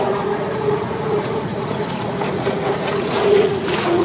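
Electric motor of a radio-controlled boat whining at high speed, its pitch wavering slightly. Near the end there is a rush of spray and water noise as the hull skims past close by.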